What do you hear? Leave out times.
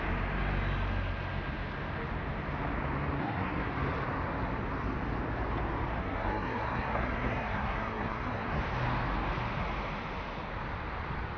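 Steady rush of wind on the microphone from a moving bicycle, mixed with the hiss of car traffic driving on a wet road.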